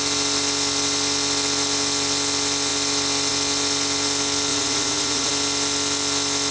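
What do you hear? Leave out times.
Water jetting under hose pressure from the outlets of a SuperFlush SF 200 C marine engine flushing unit.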